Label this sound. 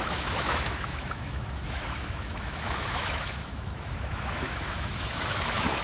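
waves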